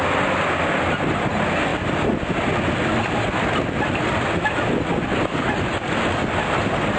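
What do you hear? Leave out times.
Loud, continuous rumbling noise of wind buffeting a moving camera's microphone, gusty and uneven throughout.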